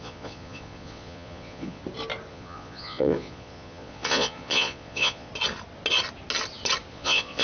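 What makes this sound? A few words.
spoon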